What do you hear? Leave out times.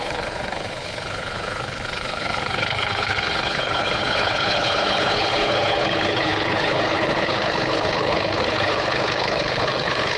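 Film soundtrack drone: a steady, engine-like hum with several held tones.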